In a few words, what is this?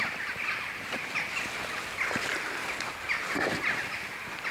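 birds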